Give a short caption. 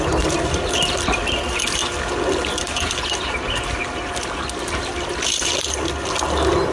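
Green nylon fishing net paying out fast through a hand into the water, the mesh rustling and clicking in quick irregular ticks, over a faint steady hum.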